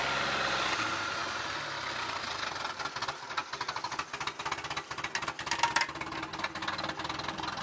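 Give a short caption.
The 3.0-litre MerCruiser four-cylinder inboard engine of a 1988 Sea Ray Seville bowrider, running on the trailer.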